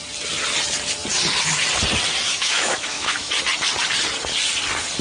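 A hissing spray blasting out of the front of a Canon multifunction photocopier. It starts suddenly and keeps going steadily, with a couple of dull thuds partway through.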